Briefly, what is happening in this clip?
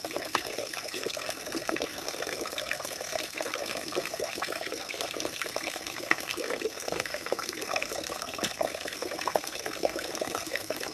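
Steady rushing of running water, with a thin, steady high tone over it and scattered light knocks and scrapes.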